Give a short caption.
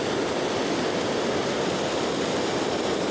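Whitewater rapid on a mountain river, rushing steadily over and around boulders in a dense, even wash of water noise. The rapid is a class IV.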